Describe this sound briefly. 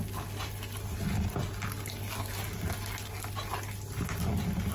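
Gloved hand kneading damp glutinous rice flour dough in a stainless steel bowl: soft, irregular squelching and patting, with a few sharp clicks against the bowl. A steady low hum underneath.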